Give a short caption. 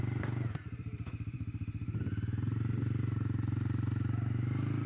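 CF Moto CForce 400S ATV's single-cylinder engine running steadily, its pitch stepping up and down.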